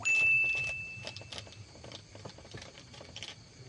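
A single high, bell-like ting about a quarter of a second in, ringing on one clear pitch and fading away over about a second and a half, with small scattered clicks of handling around it.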